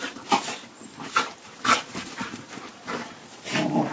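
A dog nosing about in a leafy shrub: irregular rustling of leaves and short sniffing noises, with a fuller, lower sound near the end.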